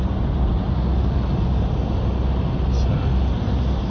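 Steady low road and engine rumble heard from inside a vehicle cruising on a highway.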